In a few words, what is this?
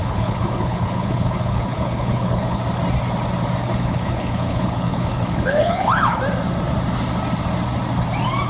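fire truck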